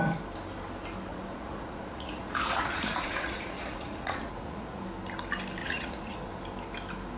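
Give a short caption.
Mulled cider poured from a glass jug into small glasses: a faint trickle and splash of liquid, with a few light knocks.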